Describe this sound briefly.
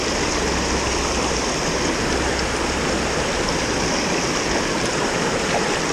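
Creek water rushing over rocks close by, a steady noise.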